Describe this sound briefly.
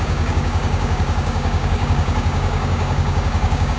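Honda XRE 300's single-cylinder four-stroke engine idling steadily.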